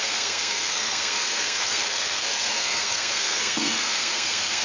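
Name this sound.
frying food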